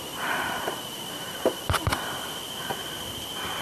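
Two sharp knocks a fraction of a second apart about two seconds in, with a few lighter clicks and a brief rustle, over a faint steady high-pitched whine.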